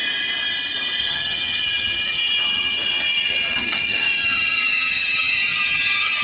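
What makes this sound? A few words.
train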